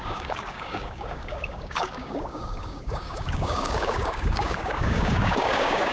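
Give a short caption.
Water splashing and sloshing irregularly as people wade through shallow backwater groping for fish, with wind rumbling on the microphone.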